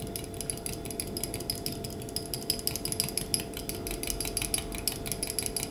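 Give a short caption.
A miniature fork beating a quail egg in a small glass bowl.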